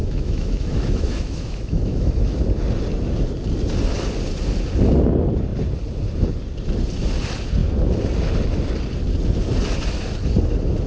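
Wind buffeting a GoPro's microphone during a downhill ski run, a steady loud rumble. Over it, the hiss of skis sliding on snow swells every few seconds.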